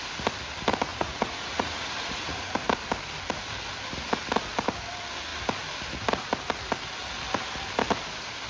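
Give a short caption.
Fireworks: a steady crackling hiss under many sharp bangs and pops from bursting shells.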